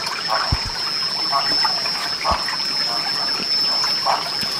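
Night-time forest chorus: an insect's steady high-pitched trill runs on unbroken, while shorter pulsed calls repeat about once a second. Two or three soft low thuds fall in the first half.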